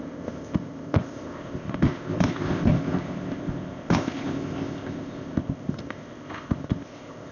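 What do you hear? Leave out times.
Fireworks going off: irregular sharp bangs throughout.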